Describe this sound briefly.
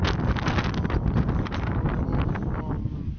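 Wind buffeting the microphone: a loud, continuous rumble with no let-up.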